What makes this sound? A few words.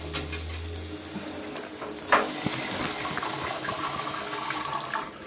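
water tap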